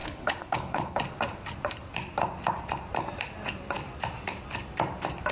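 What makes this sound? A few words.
food preparation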